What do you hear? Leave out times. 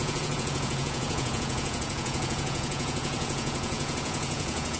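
Engine of a site concrete mixer and lift machine running steadily with a fast, even knocking beat.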